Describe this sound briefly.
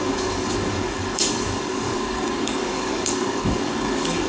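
Light scattered taps and ticks of kittens' paws and the wand toy on a wooden floor.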